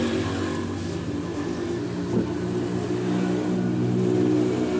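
Steady hum of an engine running, with a single sharp tap about two and a half seconds in.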